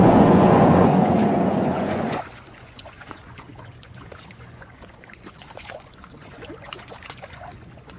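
Water sounds: a steady rush of water that drops away suddenly about two and a half seconds in, leaving faint small lapping and dripping sounds.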